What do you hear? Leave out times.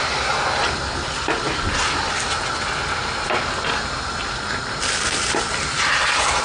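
Duck karahi sizzling and bubbling in an iron karahi over a gas flame, a steady hiss. A wooden spatula stirs the meat, giving scattered sharp knocks against the pan.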